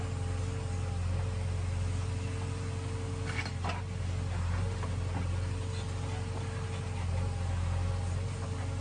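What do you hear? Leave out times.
JCB 3DX backhoe loader's diesel engine running steadily with a steady whine over it as the backhoe arm is worked, heard from inside the cab.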